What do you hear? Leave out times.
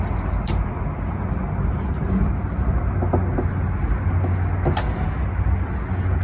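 Scattered faint clicks and rattles as the truck's side storage compartment door is handled, over a steady low rumble.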